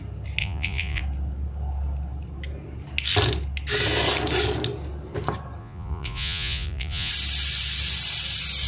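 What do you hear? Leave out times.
Plastic clicks and rattles as the toy's infrared remote is handled.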